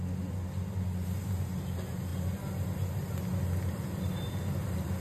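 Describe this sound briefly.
Commercial gas wok burner running with a steady low rumble under a carbon-steel wok.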